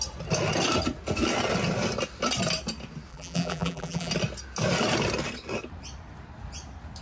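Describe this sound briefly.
Metal clinks, rattles and scrapes from caravan jacking gear being worked: a bottle jack and a yellow jack stand with its locking pin and chain.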